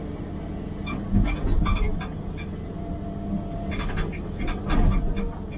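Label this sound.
hydraulic breaker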